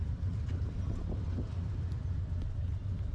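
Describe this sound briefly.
Harley-Davidson V-twin engine running steadily while riding, a constant low rumble.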